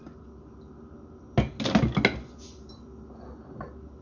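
A few sharp clinks and knocks of a coffee pot and ceramic mug on a stone countertop, bunched together about one and a half seconds in, with one small tick near the end, over a faint steady hum.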